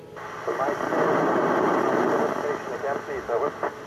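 FM radio downlink from the ISS's onboard amateur repeater, received on a Yaesu FT-847 transceiver: after a brief quiet moment the signal opens about half a second in, carrying indistinct, unintelligible speech under hiss.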